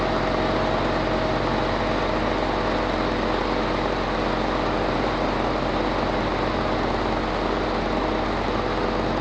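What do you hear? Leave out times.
Boat motor running steadily with a constant hum and rushing noise of the boat under way.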